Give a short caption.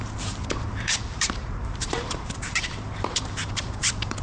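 Tennis rally.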